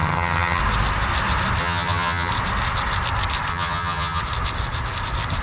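Small brass wire brush scrubbing a ground wire's metal ring terminal in fast back-and-forth strokes, several a second, starting about half a second in, cleaning it before it is attached.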